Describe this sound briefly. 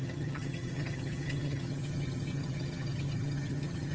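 GE Profile top-load washer draining: a steady low pump hum with water rushing through, and scattered light clicks.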